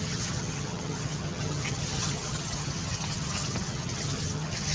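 Steady wind noise buffeting the microphone, a low rushing with no clear events.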